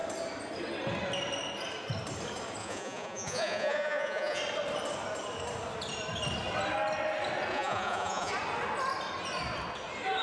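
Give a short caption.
Handball bouncing and slapping on a sports hall's wooden floor, with players shouting in a reverberant hall.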